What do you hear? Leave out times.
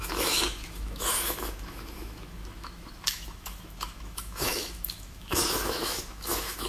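Close-miked eating sounds of a person biting and chewing braised octopus: irregular short bursts of mouth noise, some coming in quick runs, with pauses between.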